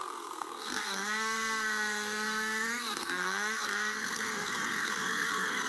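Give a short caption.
Stihl two-stroke chainsaw freehand ripping a squared log lengthwise into lumber.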